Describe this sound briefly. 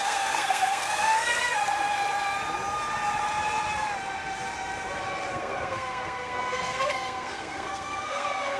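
Several brushless electric RC speedboats running at speed, their motors whining at several pitches at once that rise and fall as they throttle and turn.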